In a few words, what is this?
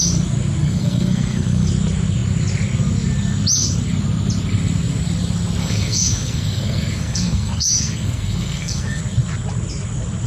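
bird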